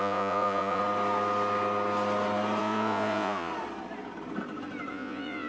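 Gas backpack leaf blower's engine running steadily at full throttle, then slowing with a falling pitch about three seconds in as the throttle is let off. A brief high-pitched voice cries out near the end.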